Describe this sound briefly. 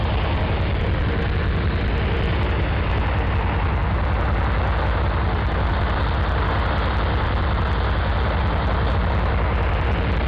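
An Antonov An-2 biplane's nine-cylinder radial piston engine running steadily close by, loud and unchanging.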